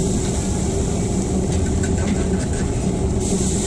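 A steady low mechanical hum with a droning pitch. About three and a half seconds in, a hissing sizzle starts as the basted octopus on the grill flares up in flames.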